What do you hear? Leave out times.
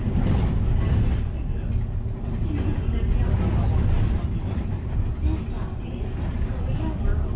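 Cabin noise inside a Woojin Apollo 1100 electric city bus pulling away from a stop and driving.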